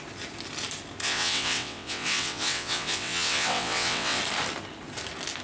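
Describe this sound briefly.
Gift-wrapping paper and tissue paper crinkling and rustling as a wrapped present is opened by hand, in irregular crackles throughout.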